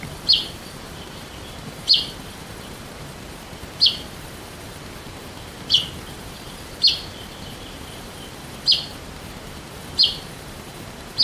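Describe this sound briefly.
Finch chirping.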